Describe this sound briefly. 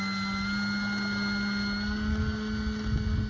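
Electric motor and propeller of an E-flite Carbon-Z Cessna 150T RC plane whining on a takeoff run across grass.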